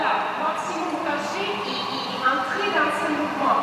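Speech only: a woman talking steadily, with no other sound standing out.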